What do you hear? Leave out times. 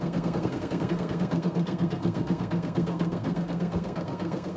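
CNY E900 computerised embroidery machine stitching: a rapid, steady clatter of the needle over a low motor hum, with a brief rising and falling whine now and then.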